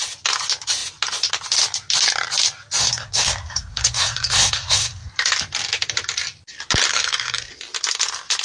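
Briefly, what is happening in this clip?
Rapid, repeated scraping strokes by hand on a part, in runs broken by short pauses.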